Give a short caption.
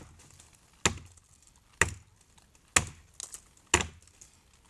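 Gränsfors Bruks Scandinavian Forest Axe chopping into a log.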